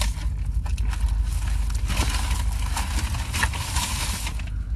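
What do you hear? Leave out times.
Steady low rumble inside a car, with the paper wrapper of a fried chicken sandwich crinkling and crackling as it is handled and eaten.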